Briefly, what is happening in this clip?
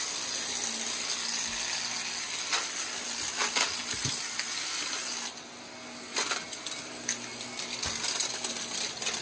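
Corded stick vacuum cleaner running over carpet, a steady motor and air rush.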